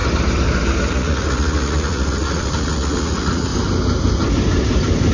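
Swaraj 963 FE tractor's three-cylinder diesel engine running steadily, powering a bhusa machine that is threshing wheat, the machine's running noise mixed in with the engine.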